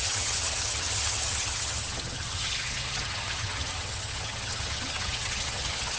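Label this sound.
frying food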